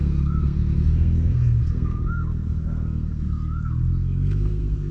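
A bird's whistled call, a short note that rises and then drops, repeated about every second and a half to two seconds, with fainter high chirps, over a steady low hum.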